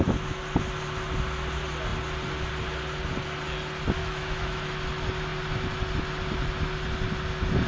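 Wind buffeting the microphone, dropping away about half a second in to leave a steady low mechanical hum with a faint held tone, then gusting again near the end.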